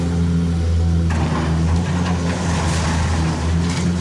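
Diesel engine of a long-reach demolition excavator running steadily, with a rush of crumbling, clattering debris starting about a second in as its boom tears at the brick building.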